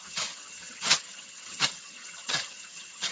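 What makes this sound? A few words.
knocks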